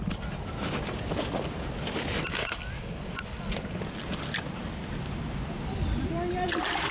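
Shallow water sloshing around a largemouth bass held at the bank and released, with a few sharp clicks of handling. About six and a half seconds in comes a louder splash as the fish swims off.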